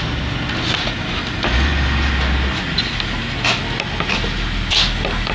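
Handling noises around a saddled horse: scattered light clicks, knocks and rustles of tack and gear being worked, with a quick run of sharp ticks about three and a half to five seconds in.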